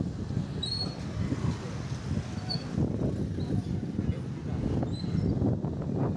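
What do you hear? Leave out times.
Steady low rumble of motorcycle traffic and road noise, mixed with wind buffeting the microphone while moving along a busy street.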